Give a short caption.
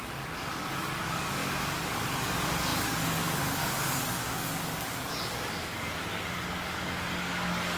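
A motor vehicle engine running steadily.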